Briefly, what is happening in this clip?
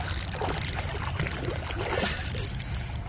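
A hooked fish splashing at the water's surface close to the bank, in short irregular splashes.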